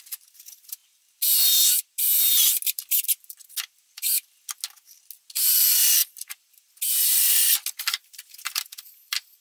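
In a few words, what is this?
cordless drill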